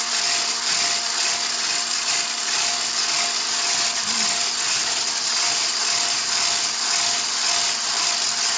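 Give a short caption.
Electric hand mixer running steadily at speed, its beaters creaming ghee, oil and powdered sugar in a glass bowl, with a constant motor whine.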